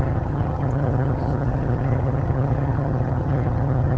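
Steady low hum of a running motor, even and unchanging throughout.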